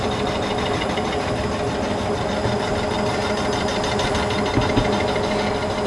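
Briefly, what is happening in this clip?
A vertical mill running a line-boring bar through an engine block's main bearing bores, a steady machine hum with several steady tones as the cutter takes a light cut, shaving small chips.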